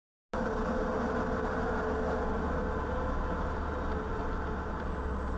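Silence for the first half second, then steady vehicle driving noise: the engine and road rumble of a car moving along a multi-lane road, picked up by its dashcam inside the cabin.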